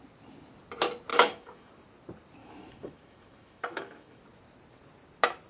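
Hard knocks and clanks as a long level is set and shifted against a sliding compound miter saw's fence and table: about five separate sharp hits, the loudest nearly one and a half seconds in, with quiet between.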